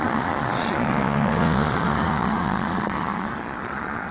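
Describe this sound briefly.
Road traffic noise beside a multi-lane road: cars passing with a steady rush of tyre and engine noise.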